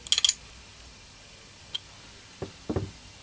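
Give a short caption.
Small metal parts of an air blow gun clicking and tapping as they are handled and fitted by hand.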